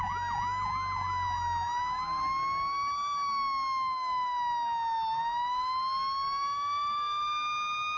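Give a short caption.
Several fire truck sirens wailing together, slowly rising and falling in pitch as the trucks pass.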